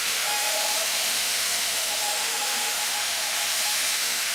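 Diced potatoes and eggplant sizzling in hot oil with a little water in a pan, a steady hiss.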